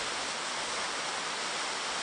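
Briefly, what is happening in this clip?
Torrential rain pouring down onto the ground and puddles, a loud steady hiss.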